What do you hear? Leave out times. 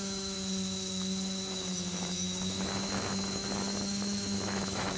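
Multicopter's electric motors and propellers, heard from the onboard camera, running with a steady buzzing hum and a high whine. The pitch dips and rises a few times as the throttle changes, with spells of rushing air noise along the way.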